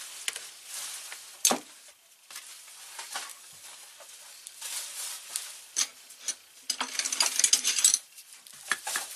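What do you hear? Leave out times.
Hand tools and metal engine parts of a Maytag Model 72 twin-cylinder engine being worked on a workbench during disassembly: scattered clinks and knocks of steel on cast metal, with stretches of scraping and rasping.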